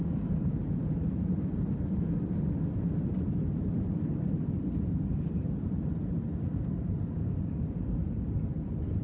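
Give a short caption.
Jet airliner engines at takeoff power, heard from inside the passenger cabin during takeoff and climb-out.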